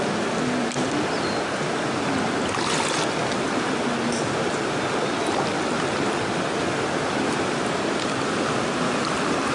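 Shallow river flowing steadily over rocks, with a few brief splashes and knocks from someone wading through it, the largest about two and a half seconds in.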